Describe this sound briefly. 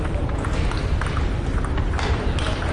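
Table tennis rally: the ball clicking sharply off the paddles and the table, many times over, in a large gymnasium hall. Voices carry in the background.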